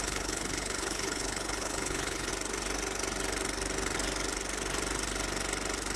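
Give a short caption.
A steady, unchanging mechanical drone with several held tones.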